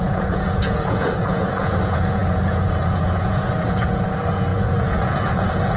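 Heavy diesel engines running steadily: a Volvo EC480D excavator working as it loads a MAN dump truck, with the truck's engine idling alongside. A faint steady whine runs through it, and there are a few light knocks.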